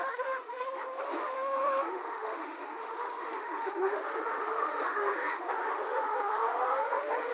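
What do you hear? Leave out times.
A large flock of chickens, mostly Black Australorps, clucking and calling all at once in a dense, continuous chorus.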